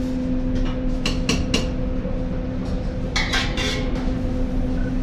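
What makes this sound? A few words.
cookware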